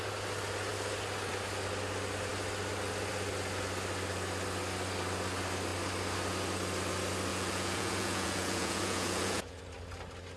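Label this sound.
tractor engine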